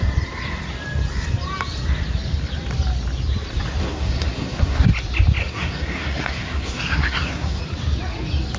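Goats grazing close by, with scattered small clicks and rustles over a steady low rumble. A single low thump about four and a half seconds in is the loudest sound, and a few bird chirps come near the end.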